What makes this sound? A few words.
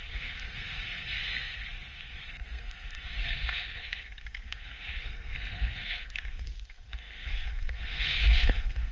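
skis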